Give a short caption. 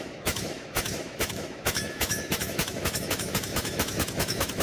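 WBP Jack AK-47 rifle in 7.62×39 firing a long string of Wolf 123-grain full metal jacket rounds.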